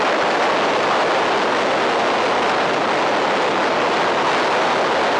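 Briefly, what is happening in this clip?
Steady rushing wind and engine noise from an aircraft in flight, an unchanging roar with no distinct engine tone.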